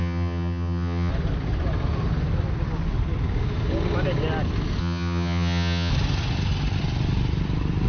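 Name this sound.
road traffic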